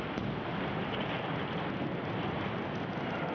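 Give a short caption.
Explosive demolition of a steel arch bridge: a long, loud rumble as the spans and debris come down and the blast echoes roll on.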